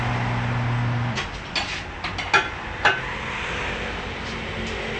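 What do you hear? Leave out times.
Automatic tire changer at work.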